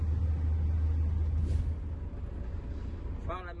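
Truck engine heard from inside the cab, a steady low drone; about one and a half seconds in comes a short hiss, after which the engine sound drops lower. A man's voice starts near the end.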